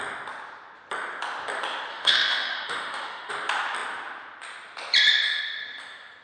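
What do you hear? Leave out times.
Table tennis rallies: the ball clicking in quick runs off the paddles and the table, each hit ringing briefly in the room. Several short rallies are separated by brief pauses between points.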